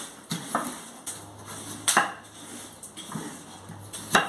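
Kitchen knife slicing through a white onion and knocking on a wooden cutting board: several irregular sharp knocks, the loudest about two seconds in and near the end.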